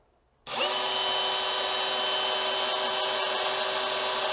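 DeWalt DCH273 cordless SDS-plus rotary hammer started about two-thirds of a second in and run free with no load at a steady speed of about 1200 rpm, giving an even, high motor whine.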